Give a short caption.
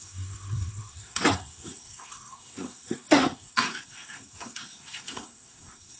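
Kitchen utensils clinking and tapping against pans or plates while finished potato pakoras are handled: a dozen or more sharp, irregularly spaced strikes over a faint steady hiss.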